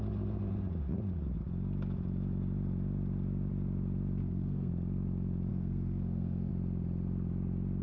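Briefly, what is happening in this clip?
Yamaha R6 inline-four engine running through an Akrapovic exhaust.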